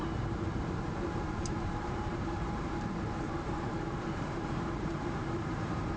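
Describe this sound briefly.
Cabin noise of a Boeing 777-300 rolling out and taxiing after landing: a steady, dense rumble from the wheels on the runway and the engines at low power, with a constant hum running through it.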